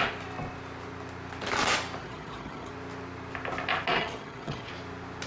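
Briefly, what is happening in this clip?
Tarot cards being handled on a table.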